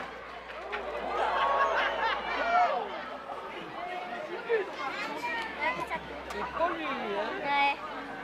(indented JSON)
{
  "title": "Mont-Saint-Guibert, Belgique - Soapbox race",
  "date": "2015-09-13 15:00:00",
  "description": "A soapbox race in Mont-St-Guibert. A very strange gravity racer is driving. There's green smoke everywhere behind him.",
  "latitude": "50.64",
  "longitude": "4.61",
  "altitude": "89",
  "timezone": "Europe/Brussels"
}